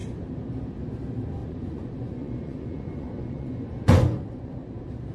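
Dishware being handled at a kitchen sink: a light click near the start, then one loud knock with a short ring about three and a half seconds in as an item is set down. A steady low background noise runs underneath.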